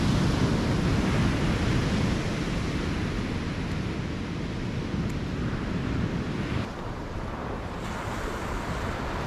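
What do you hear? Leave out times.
Ocean surf breaking and washing up a sandy beach, rising and falling in slow surges, with wind buffeting the microphone.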